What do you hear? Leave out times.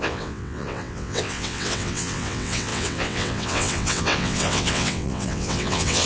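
Paper sandwich wrapper crinkling as it is handled and peeled back from a chicken sandwich, along with biting and chewing.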